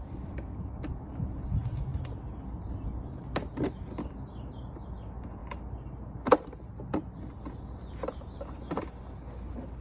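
Scattered clicks and knocks of a screwdriver and plastic clips against a car's plastic air filter housing as the cover clips are worked loose, the sharpest knock about six seconds in, over a low steady background rumble.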